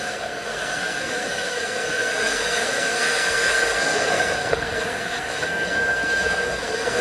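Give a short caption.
Zip-line trolley pulleys running along the steel cable at high speed: a steady high whine over rushing noise, growing slowly louder as the descent goes on.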